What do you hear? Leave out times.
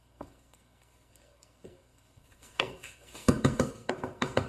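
Induction hob's touch controls beeping.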